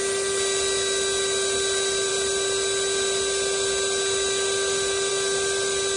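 Handheld electric air pump running steadily, a continuous hum that holds one pitch, as it inflates an air mattress.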